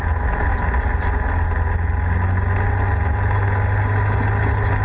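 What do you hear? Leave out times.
Polaris RZR 4 side-by-side's engine running steadily while driving on a dirt trail, its low drone rising and falling in pitch a few times as the throttle changes.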